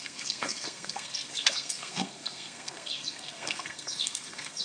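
A landing net holding a red drum being lifted out of the water and handled, with water dripping and splashing off the mesh and scattered small clicks and knocks.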